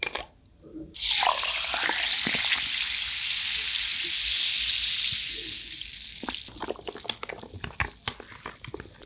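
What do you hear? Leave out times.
A drink is poured from a bottle over ice into a glass mug.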